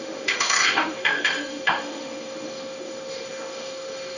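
Several sharp metal clinks and knocks of utensils against a steaming kadhai of vegetable curry in the first two seconds, then a faint steady sizzle of the vegetables cooking, with a steady hum throughout.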